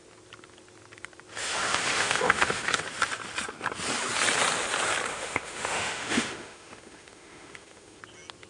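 A close rustling, crackling noise with many small clicks, starting about a second in and stopping about five seconds later.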